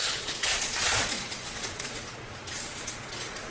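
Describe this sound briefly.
Foil trading-card pack wrappers crinkling and rustling as they are handled, in irregular bursts.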